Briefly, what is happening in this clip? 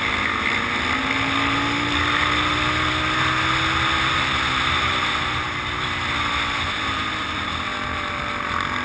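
Polaris Outlaw 500 quad's single-cylinder four-stroke engine running at speed, its pitch rising and falling several times as it accelerates and eases off, with steady wind rush over the microphone.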